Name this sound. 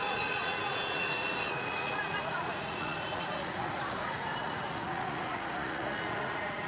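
car horn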